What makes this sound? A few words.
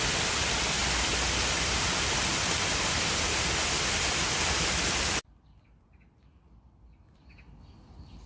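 stream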